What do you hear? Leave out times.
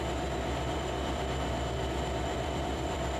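Passenger train slowing.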